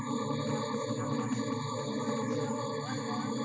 tondatei.de: lautsprechertest testton
test, alarm, testfrequenz, funktionstest, funkhaus deutschlandfunk